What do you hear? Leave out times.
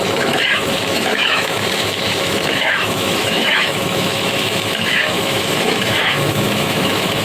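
Eggplant pieces sizzling as they fry in oil in a pan, a steady hiss.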